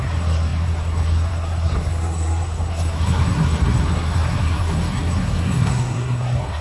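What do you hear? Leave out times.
Diesel dump truck engine running steadily at low speed as the loaded truck manoeuvres.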